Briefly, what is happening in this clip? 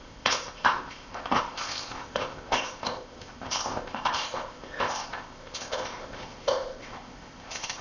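Hand ratchet with a socket clicking in uneven runs of sharp ticks as a long bolt is turned in by hand to fasten a stainless steel license plate bracket.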